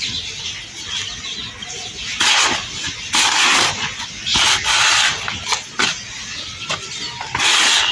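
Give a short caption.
Dry yellow soil crumbled and crushed by hand in a plastic tub: irregular gritty crunches as molded cup-shaped lumps break apart, with the rustle and patter of loose powder falling between them.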